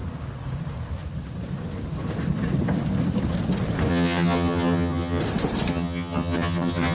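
Small narrow-gauge steam locomotive running past at close range, a low rumble that grows louder as it goes by about four seconds in and then eases, with clusters of sharp clicks.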